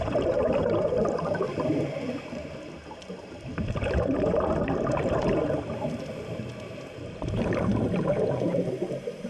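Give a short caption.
Scuba regulator exhalations heard underwater through the camera housing.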